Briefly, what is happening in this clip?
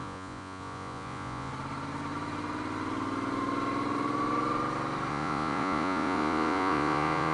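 Moto Guzzi V35's air-cooled V-twin engine pulling the bike along.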